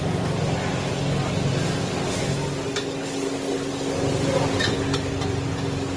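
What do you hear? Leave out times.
High-pressure gas wok burner running with a steady roar and hum while noodles are stir-fried, the metal ladle clanking and scraping against the wok at irregular moments, with frying sizzle.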